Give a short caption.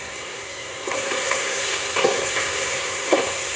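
Diced potatoes frying in oil and masala in a metal pot, sizzling steadily, while a plastic spatula stirs and knocks against the pot.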